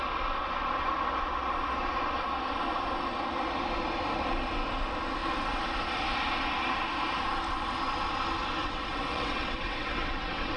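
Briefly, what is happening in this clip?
A Boeing 787-9's two Rolls-Royce Trent 1000 turbofans run at taxi power. The sound is a steady whine of many held tones over a low rumble.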